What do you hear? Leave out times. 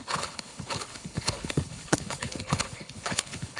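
A horse cantering on a sand arena surface, its hoofbeats coming as a run of repeated dull thuds.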